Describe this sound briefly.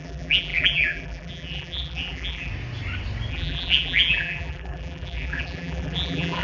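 Caged red-whiskered bulbul chirping in short bursts of quick, high notes, several times over.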